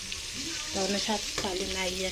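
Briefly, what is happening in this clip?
Onions frying in oil in a metal cooking pot: a steady sizzle.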